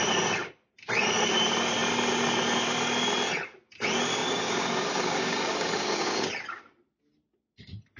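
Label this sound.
food chopper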